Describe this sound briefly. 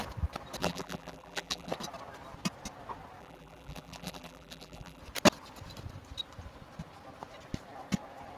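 Manual earth auger being worked in a post hole in stony ground: irregular sharp clicks and knocks, a few much louder than the rest, as the auger goes hard against stones in the soil.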